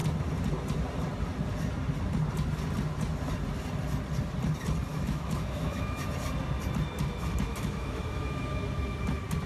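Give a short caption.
PKP Intercity ED250 Pendolino electric train passing close by.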